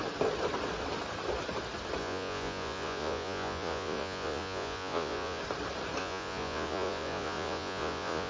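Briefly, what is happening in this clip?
Steady rain falling on lake water and surrounding leaves. A few single drops land louder and closer now and then.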